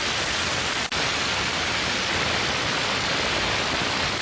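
Cordless impact wrench hammering continuously on a 50 cc scooter's tight rear axle nut to break it loose: a loud, dense rattle with a momentary break about a second in.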